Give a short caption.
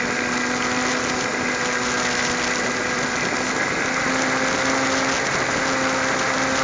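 Motor and propeller of a Zagi flying-wing RC plane heard from an onboard camera: a steady drone mixed with wind rush. Its pitch shifts slightly a few times.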